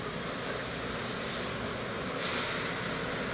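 A steady rushing noise with no clear pitch, growing slightly louder and brighter about two seconds in.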